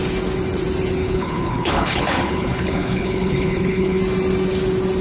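Straw counting and packing machine running with a steady hum and fast mechanical ticking. About two seconds in there is a short, loud burst of clacks lasting about half a second.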